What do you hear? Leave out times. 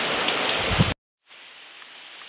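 Creek water running steadily over sandstone slabs and small cascades, with three brief dropouts where the sound cuts out.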